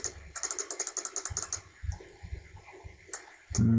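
Fast runs of clicks from a computer keyboard, about ten a second, thinning out after the first two seconds. Near the end a brief hum from a voice is the loudest sound.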